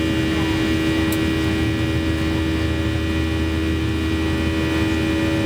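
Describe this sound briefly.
The IAE V2500 turbofan of a McDonnell Douglas MD-90, heard from the cabin just beside the engine while the airliner climbs after takeoff. It gives a loud, steady drone: a low rumble with several held tones above it, unchanging throughout.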